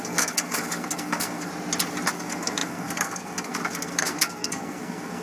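Engine of a New Holland TC57 combine harvester running steadily, with many irregular sharp crackles and snaps over it.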